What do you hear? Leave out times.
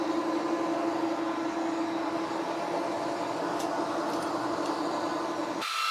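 Monarch engine lathe running a finishing cut along a steel shaft: a steady machine drone with cutting noise.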